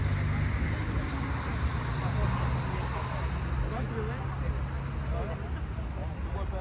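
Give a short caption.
Busy road traffic: a bus engine running close by and cars passing, with a low steady engine hum, under the chatter of a crowd of pedestrians.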